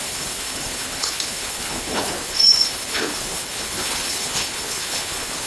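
A few faint clicks and soft knocks over low room noise, the loudest knock about halfway, with a brief thin high tone at the same moment.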